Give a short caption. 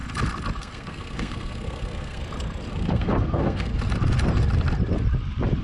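Wind buffeting the microphone while riding an electric mountain bike.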